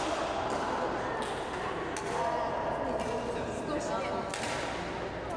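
Badminton rackets hitting a shuttlecock in a rally: sharp cracks about once a second, echoing in a gym hall, over a murmur of voices.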